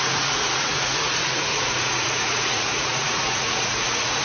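Rug-washing equipment running with a loud, steady rushing hiss.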